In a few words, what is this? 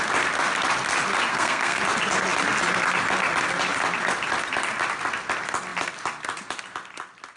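audience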